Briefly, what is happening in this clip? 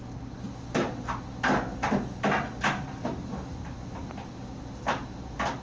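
Irregular sharp knocks and taps, about fifteen in two clusters: a small toy figure being banged against furniture.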